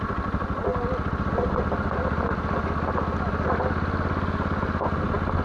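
Motorcycle engine running at low revs with a steady, even pulse, with a few faint ticks above it.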